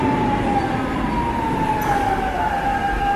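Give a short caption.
Lisbon Metro train slowing down. The low running rumble eases off while a whine glides down in pitch.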